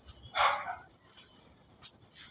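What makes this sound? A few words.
rooster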